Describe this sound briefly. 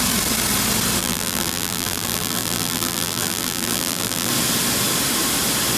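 VMek Element optical color sorter running soybeans at about 1000 bushels an hour.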